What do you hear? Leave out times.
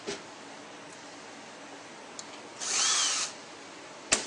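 Cordless drill-driver run in two short bursts, each spinning up and winding down, backing out the small bolts that hold an automatic transmission valve body's end cap.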